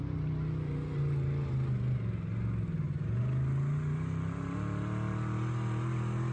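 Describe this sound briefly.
Off-road buggy's engine revving hard under load as it climbs a sand hill with its wheels spinning.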